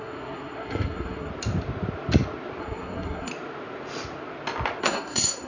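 Metal hand tools, a wrench and a socket bar, clinking and knocking a handful of times, with a sharp knock about two and a half seconds in and a quick run of clinks near the end, over the steady hum of a fan.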